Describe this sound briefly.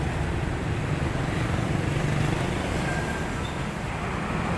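Road traffic passing close by: car and motorcycle engines and tyres running steadily.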